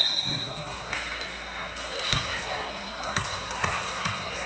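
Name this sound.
whistle, basketball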